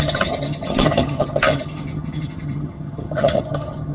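Light clicks and rattling of the ignition key and keyring being turned in a Suzuki Carry Futura's ignition switch, with the sharpest click about a second in. The ignition is switched on, but the engine is not running.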